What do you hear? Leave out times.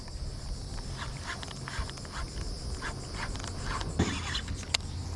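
Baitcasting reel in use: a cast with the spool whirring down in pitch, a sharp click as the reel engages.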